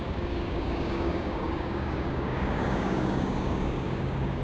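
Road traffic: a motor vehicle's engine running close by, its tone drifting slowly, over steady road and wind noise.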